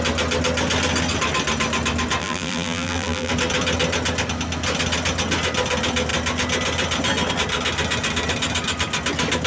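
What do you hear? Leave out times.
Heavy diesel engines of a bulldozer and an excavator running steadily.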